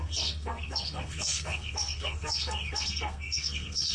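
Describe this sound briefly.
A flock of 10-day-old broiler chicks peeping continuously, many short high chirps overlapping.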